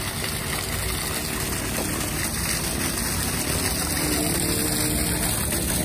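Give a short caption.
Park fountain's water jets splashing down into its stone basin: a steady rush of falling water.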